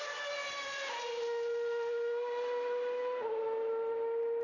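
A 2012 Williams Formula 1 car's V8 engine screaming at high revs. Its pitch falls as it passes close by, then it pulls away on a steady high note with two quick upshifts, the first about a second in and the second about three and a half seconds in.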